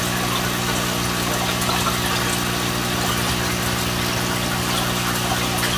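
Aquarium filter running: water trickling steadily over a constant low hum.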